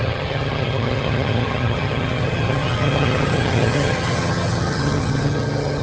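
New Holland T6000-series tractor's diesel engine running steadily under load while pulling a mounted moldboard plow. It grows louder as it passes close by about three and a half seconds in, then eases off.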